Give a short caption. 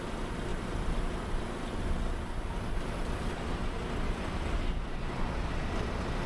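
Jet airliner landing, an Airbus A320 with IAE V2500 engines, giving a steady rumbling roar mixed with heavy wind buffeting the microphone.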